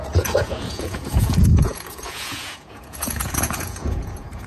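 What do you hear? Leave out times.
Year-old Kangal dogs playing.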